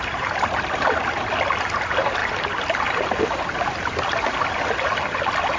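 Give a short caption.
Shallow creek water rushing over rocks in a riffle: a steady flowing sound with brief louder splashes here and there.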